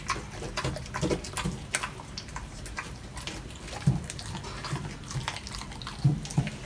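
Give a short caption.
A puppy chewing and gnawing frozen raw chicken bones, with irregular crunches and clicks of its teeth on the bone and the meat knocking on a wooden board. A low steady hum runs underneath.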